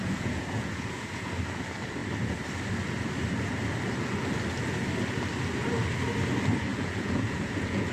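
Small car driving along a road, a steady rumble of engine and road noise heard from inside the cabin with a window open.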